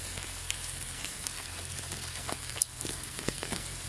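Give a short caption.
Steady rain falling, with many separate drops ticking close by and a few louder drop hits.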